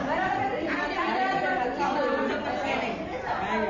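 Chatter: several people talking at once, their voices overlapping in a large room.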